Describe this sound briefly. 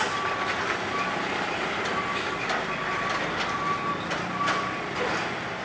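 Heavy diesel trucks climbing a steep hairpin bend, engines running under load.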